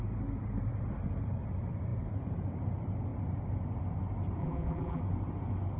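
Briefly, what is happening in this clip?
Steady road noise inside a car cabin at highway speed: a low, even drone of tyres and engine.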